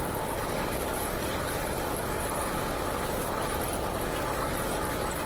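Steady rushing noise of a bicycle ride on a paved path: wind on the microphone with the tyres rolling on the asphalt.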